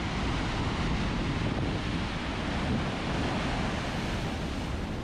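Large storm waves breaking and crashing over shoreline rocks in a continuous wash of surf noise, with strong wind blowing across the microphone.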